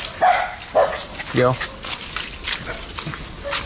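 A dog barking twice in quick succession, short sharp barks about half a second apart.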